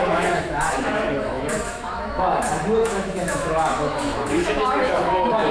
Robertson Gymnasium, Isla Vista, CA, USA - UCSB Fencing Practice
Recorded with a Zoom H4N recorder. UCSB Fencing practice on the upper floor of Robertson Gymnasium. Focus on Sabre fencing.